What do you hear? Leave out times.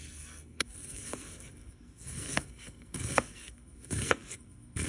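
Kitchen knife dicing a white onion on a cutting board.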